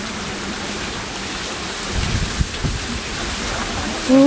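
Wooden water wheel turning, water splashing and pouring off its paddles in a steady rushing spatter, with a few low knocks about two seconds in.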